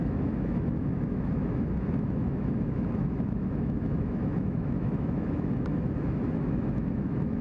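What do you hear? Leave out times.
Airbus A320 jet engines running at high power during the takeoff roll, heard inside the cabin by a window over the wing as a steady, loud rush.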